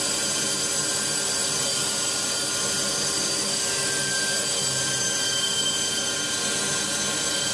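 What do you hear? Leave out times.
CNC milling machine's spindle and cutter machining an insole blank: a steady whine of several high tones over constant noise.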